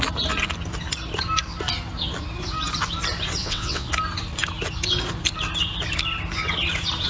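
Close-up chewing and wet lip-smacking of someone eating with chopsticks: a quick, irregular run of sharp mouth clicks over a steady low rumble.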